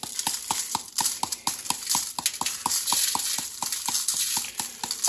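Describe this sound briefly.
Plastic shaker of coarse dry seasoning mix with crushed red pepper being shaken rapidly.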